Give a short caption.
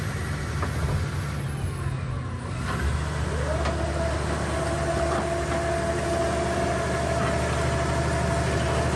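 Vögele Super 1800-3i asphalt paver's diesel engine running steadily.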